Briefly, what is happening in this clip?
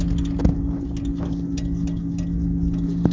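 A ratchet wrench clicking in short, uneven runs as the bolts of a new serpentine belt tensioner are driven in, over a steady low hum.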